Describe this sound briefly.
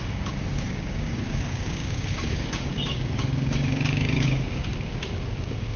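Steady street traffic rumble.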